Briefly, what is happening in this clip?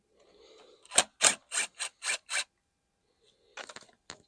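Cordless impact driver hammering in five short bursts of rapid clicks as it loosens the E12 inverted-Torx bolts of an EGR valve.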